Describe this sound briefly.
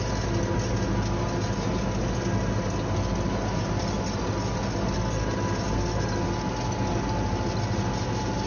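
MTZ Belarus 1025.3 tractor's four-cylinder turbo diesel running steadily under load while pulling a four-furrow plough through the soil, heard from inside the cab, with a steady whine over the engine.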